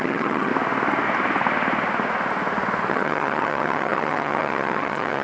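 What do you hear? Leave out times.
Jet engines of a Boeing 737-800 airliner (CFM56 turbofans) running at low power as it rolls and taxis after landing.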